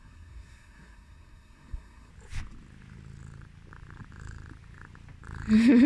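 Domestic cat purring a lot, a low steady rumble, with a single click about two and a half seconds in and a brief, louder pitched vocal sound near the end.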